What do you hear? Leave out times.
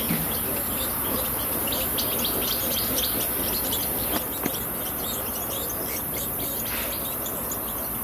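Rapid high chirping calls, coming in runs with short pauses, over a steady high-pitched insect hiss.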